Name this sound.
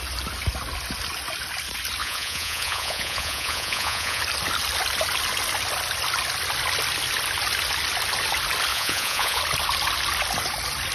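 creek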